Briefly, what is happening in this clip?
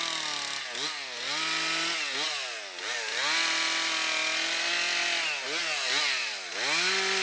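Gasoline chainsaw carving into a log. The engine runs steady.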